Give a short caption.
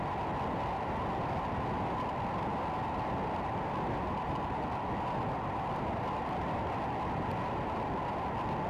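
Steady wind roar over a bike-mounted camera's microphone as a road bike descends at speed.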